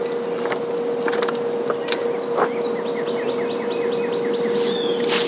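A songbird singing a rapid run of short repeated notes, starting about two and a half seconds in and ending with a brief clear whistle, over a steady low hum, with a few faint clicks in the first half.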